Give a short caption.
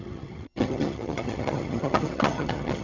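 ICF passenger coach running on the track.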